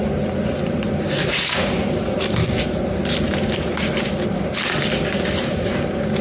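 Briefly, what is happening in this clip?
Paper crinkling and rustling in several short bursts as a folded-paper model pistol is handled and its paper slide is pulled off the frame, over a steady low hum.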